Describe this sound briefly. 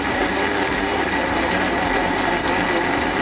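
Electric blender with a steel jar running steadily, grinding boneless chicken with bread crumbs and spices into a mince.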